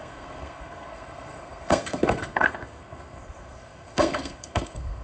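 Wood Bullet splitting axe chopping into firewood rounds twice, about two seconds apart, each sharp chop followed by a couple of lighter knocks of wood.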